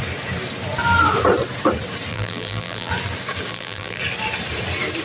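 Ginger-garlic paste sizzling in hot oil in a nonstick wok while a plastic spatula stirs it, a steady frying hiss.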